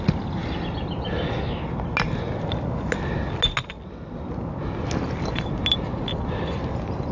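Glass bottles clinking against each other and against stones as they are handled in the dirt. There are several sharp, ringing chinks, the loudest about three and a half seconds in, then a few lighter taps a little later.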